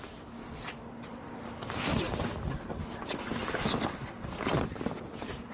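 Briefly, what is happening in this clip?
A heavy 600D fabric grill cover rustling and swishing as it is pulled down over a table saw, with shuffling footsteps on concrete.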